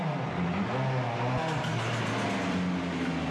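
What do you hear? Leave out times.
Rally car engine revving.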